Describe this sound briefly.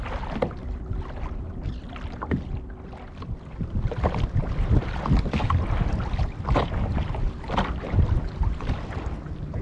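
Wind on the microphone and water sloshing against a kayak's hull, with irregular knocks and clunks on the hull throughout. A faint steady hum sits underneath.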